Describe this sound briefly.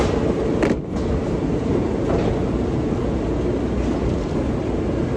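Steady road and engine noise heard inside a moving car's cabin, with a low steady hum and a few faint short high beeps.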